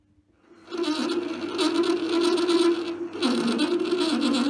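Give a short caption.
Hobby metal lathe running with its motor humming steadily while a tool cuts into brass bar stock, parting off a short brass cap.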